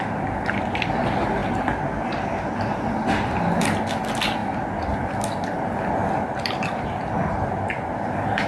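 Close-up eating sounds of fresh lychees: soft wet chewing and squishing of the juicy flesh, with scattered sharp clicks and crackles as the thin, brittle shells are cracked and peeled by hand, the loudest click about halfway through.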